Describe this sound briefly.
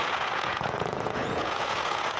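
Fireworks display: aerial shells bursting and crackling stars popping in a dense, continuous crackle, with sharper bangs scattered throughout.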